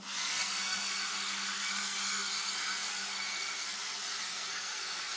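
Handheld hair dryer switched on just after the start, spinning up within about half a second and then blowing steadily with a thin high whine.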